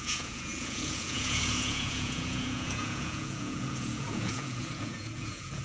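A vehicle's engine running steadily in slow stop-and-go traffic, heard from inside the cab, with a steady hiss of rain and wet road.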